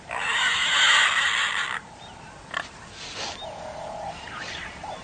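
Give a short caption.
Warthog piglets squealing shrilly from inside their burrow as a leopard digs at it, in two long bursts.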